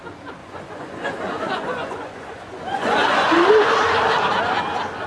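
Studio audience laughter swelling up about three seconds in and fading near the end, over a background of low chatter.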